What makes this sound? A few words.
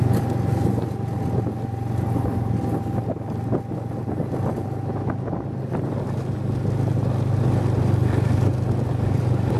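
snowmobile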